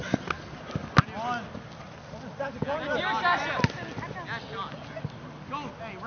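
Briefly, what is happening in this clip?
Soccer players shouting to each other.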